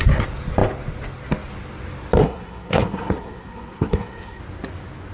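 Hands handling the contents of an unboxed aroma diffuser, a paper user manual, packaging and a small oil bottle, giving irregular taps and clicks with light rustling. There are about eight of them, the loudest a little under two and a half seconds in.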